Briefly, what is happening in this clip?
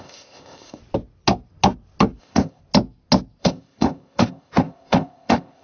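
Hammer driving copper nails into clamped wooden boat timbers: a few loose knocks.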